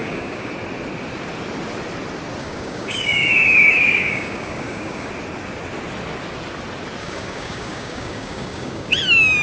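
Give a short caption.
Eagle calling.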